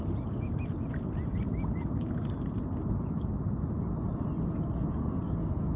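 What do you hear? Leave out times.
A steady low rumble, with mute swans and their cygnets dabbling and feeding at the water's surface.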